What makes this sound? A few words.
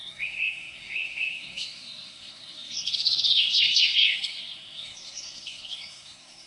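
songbird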